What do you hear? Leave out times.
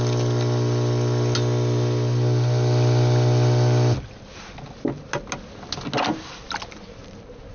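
Small electric water pump humming steadily as water runs from a tap into a steel saucepan.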